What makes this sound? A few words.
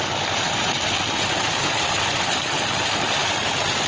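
water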